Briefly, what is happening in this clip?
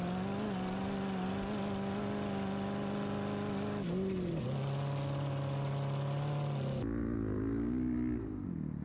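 Honda CRF450R single-cylinder four-stroke dirt bike engine heard from on the bike while riding, held at a steady pitch.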